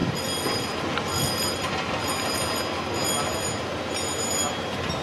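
A train rolls over a GDR-era WSSB level crossing with a steady rumble. The crossing's warning signal sounds over it as a high ringing tone that pulses on and off about once a second.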